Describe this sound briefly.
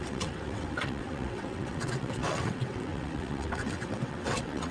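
Hand tools and small wooden pieces handled on a workbench: a handful of sharp clicks and knocks at irregular intervals over a faint, steady low hum.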